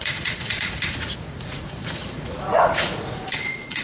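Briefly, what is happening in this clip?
Dishes, pots and utensils clinking and knocking as they are handled at a kitchen counter, a few knocks ringing briefly. Short bird chirps come now and then.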